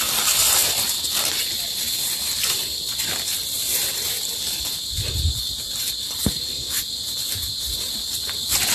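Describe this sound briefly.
A steady high-pitched insect drone from the surrounding woods, with scattered footsteps and the rustle of leaves and undergrowth as someone walks along a forest path.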